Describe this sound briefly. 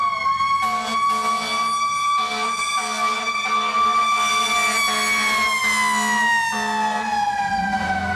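Fire truck siren wailing.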